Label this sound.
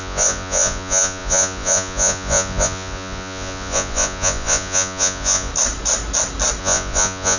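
dip pen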